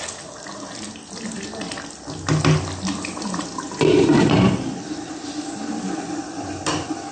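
Beef curry simmering in a non-stick wok while a silicone spatula stirs it. About three and a half seconds in, a glass lid is set down on the wok with two loud knocks.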